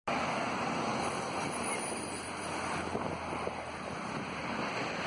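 Steady outdoor rushing noise from a handheld camera's microphone, cutting in suddenly about half a second in: a mix of breeze on the microphone and road traffic.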